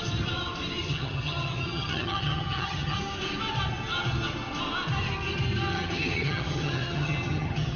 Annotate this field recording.
1st of May demonstration passing-by, (Sony PCM D50, Primo EM172)